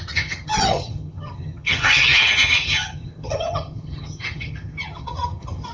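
Laughter and a baby's short vocal sounds, one falling in pitch about half a second in. The loudest burst of laughter comes about one and a half seconds in and lasts about a second.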